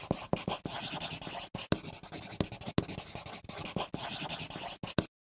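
Graphite pencil scratching across Bristol board paper in quick, repeated strokes, with sharp ticks where the point strikes the paper. It cuts off suddenly near the end.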